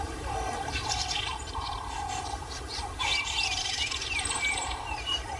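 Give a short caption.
Bush ambience: wild birds calling, with a long run of repeated calls and scattered higher chirps over a steady low rumble.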